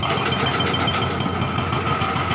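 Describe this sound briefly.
Hitachi tracked hydraulic excavator's diesel engine running steadily.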